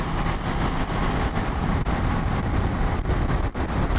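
Motorcycle riding along the road, heard from the rider: a steady low rumble of engine and wind rush on the microphone, with no gear changes or sudden events.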